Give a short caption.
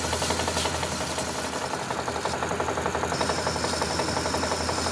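A workshop machine running steadily with a strong low hum. Its higher sound changes a few times along the way.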